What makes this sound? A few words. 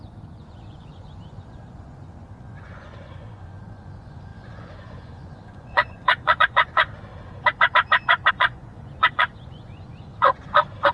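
turkey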